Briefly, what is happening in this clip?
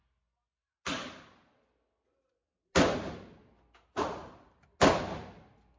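AR-15-style pistol fired semi-automatically at an indoor range: five single shots at uneven intervals, each with a short reverberant tail.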